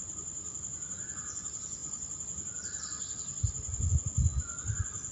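Steady high-pitched insect trill in the background, with a short chirp repeating about every second and a half. In the second half come soft low thumps and rustling as grated raw mango is scraped by hand from a steel bowl into a ceramic bowl.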